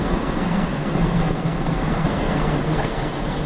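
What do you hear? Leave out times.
Kawasaki Z650 parallel-twin motorcycle under way.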